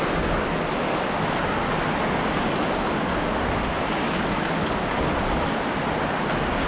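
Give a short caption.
Wind buffeting the microphone over the steady wash of choppy sea water around a kayak.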